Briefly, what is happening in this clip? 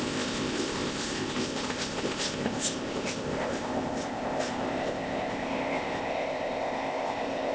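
LMS Royal Scot class 46115 Scots Guardsman, a three-cylinder 4-6-0 steam locomotive, passing at speed at the head of a train of coaches.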